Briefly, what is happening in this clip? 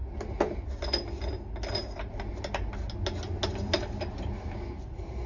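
Irregular light clicks and knocks of a plastic boiler system filter and its fittings being handled and pushed onto copper pipe.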